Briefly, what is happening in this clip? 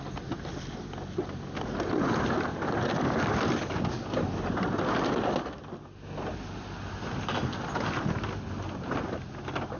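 Wind buffeting and handling noise on a handheld phone microphone outdoors, over a steady low hum.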